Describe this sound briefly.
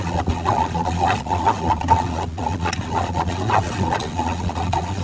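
A wooden craft stick stirring a mix of white glue, baking soda and water in a plastic tub, scraping and rubbing against the tub's bottom and sides with many small clicks.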